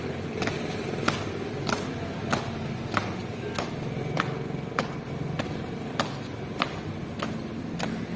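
Marching footsteps of a flag-raising squad: even, sharp treads on hard ground, about one step every 0.6 seconds.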